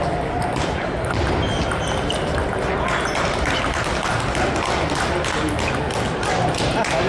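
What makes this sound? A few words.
table tennis ball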